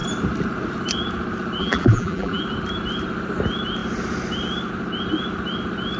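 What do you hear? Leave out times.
A few sharp clicks and knocks from handling a walleye and its hook in a landing net.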